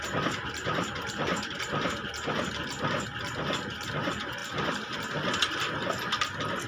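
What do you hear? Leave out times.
Old horizontal single-cylinder stationary diesel engine with a heavy flywheel running, an even rhythm of firing knocks with metallic clatter.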